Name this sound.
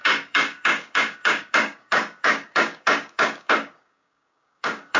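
wooden peg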